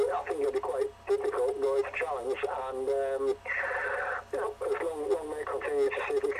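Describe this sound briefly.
Speech only: a person talking at length over a narrow, phone-quality line.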